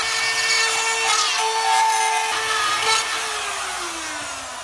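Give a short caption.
Rotary cutout tool with a spiral bit running at high speed, routing through drywall around an electrical box with a steady high whine and rasp.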